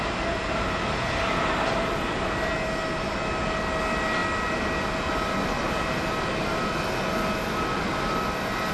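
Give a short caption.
Jet airliner engines running steadily at low power, a constant whine over a broad rush.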